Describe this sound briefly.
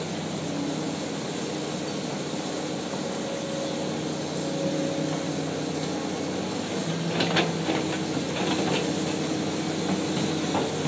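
Komatsu PC400 hydraulic excavator running steadily while it digs and swings a load of dirt, its diesel engine and hydraulics humming with a few steady tones. A few short sharp knocks from the bucket and dirt break through.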